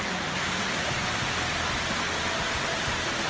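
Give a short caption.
Waterfall.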